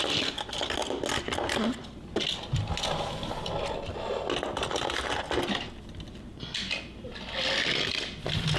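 Die-cast toy cars clicking and clattering against a hard plastic car carrying case as they are pushed into its slots, in several quick runs of clicks with quieter gaps between.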